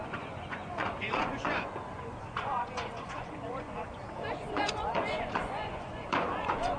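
Scattered sideline voices of spectators and coaches talking and calling out over an open field, with a few short sharp knocks, a cluster between a half and one and a half seconds in and another near the end.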